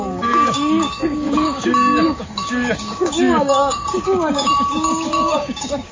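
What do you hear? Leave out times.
Livestock calling over one another while animal bells clink and ring.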